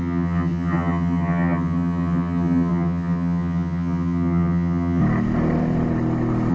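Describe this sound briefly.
Personal watercraft engine running at speed across the water, a steady loud drone whose pitch rises and falls back a few times as the throttle changes, with wind and water rushing past.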